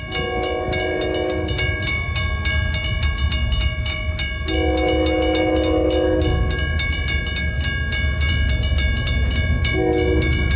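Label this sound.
train horn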